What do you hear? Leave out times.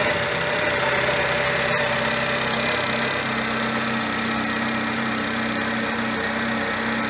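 VW Polo single-point-injection petrol engine idling steadily, heard close at the Bosch throttle-body injector unit.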